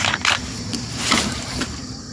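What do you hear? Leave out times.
Handling of camp cooking gear: scattered clicks, taps and rustles.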